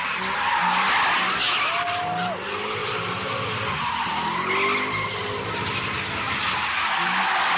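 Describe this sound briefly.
Car tyres screeching as a sedan spins donuts, with the engine revving hard, its pitch rising and falling throughout.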